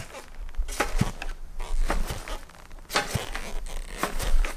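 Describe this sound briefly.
Scattered light knocks and rustling over a low rumble: the heavy plated vacuum shoes being moved and walked in on grass.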